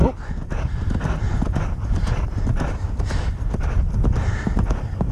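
Hoofbeats of a horse moving at pace over dirt, in a quick, uneven beat, with steady wind rumble on the microphone.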